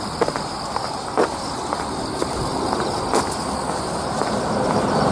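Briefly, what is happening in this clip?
Footsteps of someone walking on a paved path, irregular ticks over the faint steady drone of insects.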